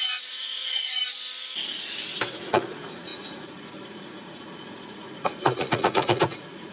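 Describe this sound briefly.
An angle grinder with a cut-off disc runs steadily, cutting through the steel of a cleaver blade.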